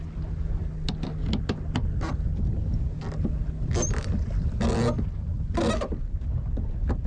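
Sailboat sheet winch clicking as its handle is cranked to tighten the sheet, with louder ratcheting bursts about four, five and six seconds in. Steady wind noise on the microphone underneath.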